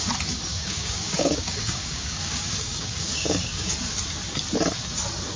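Long-tailed macaques making three short, soft, low grunts, about a second and a half to two seconds apart, with a faint brief squeak in between. A steady high hiss runs underneath.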